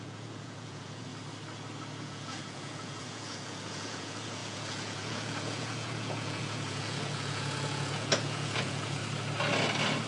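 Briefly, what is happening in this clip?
Engine of a lifted 4x4 rock crawler running at low crawling speed, a steady low hum that grows louder as the vehicle climbs over the ledge and passes directly overhead.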